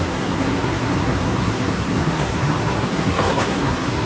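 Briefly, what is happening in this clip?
Steady rushing of a small forest stream flowing over rocks.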